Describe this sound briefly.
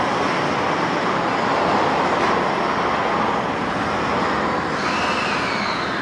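Steady hum and rush of a suspended monorail train standing at the station platform before departure.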